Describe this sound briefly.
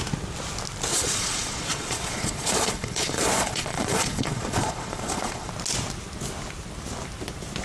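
Irregular sharp wooden knocks and clacks from split firewood pieces being picked up and stacked against each other, with a campfire crackling in the first part.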